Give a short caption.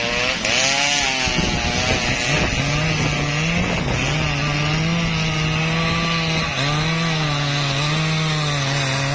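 Two-stroke petrol chainsaw cutting into the trunk of a standing teak tree.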